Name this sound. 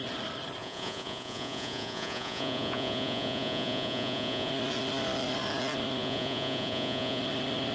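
wood planer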